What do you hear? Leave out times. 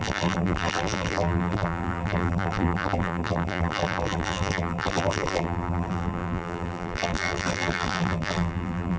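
Flatbed trailer strap winch and webbing being worked by hand: repeated bursts of rapid ratcheting clicks and rattles over a steady low hum.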